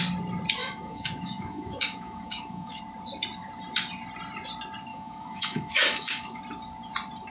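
Close-up eating sounds of a man chewing and peeling mango by hand: scattered wet mouth clicks and smacks, with two louder crackling sounds about five and a half seconds in.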